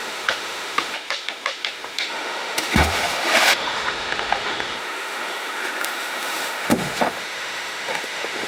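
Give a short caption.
A wooden stick knocked against tree trunks and logs to sample percussion.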